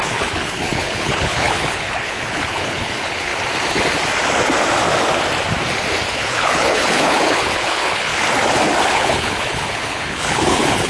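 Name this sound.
lake waves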